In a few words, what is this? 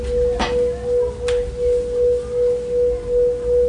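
looped tone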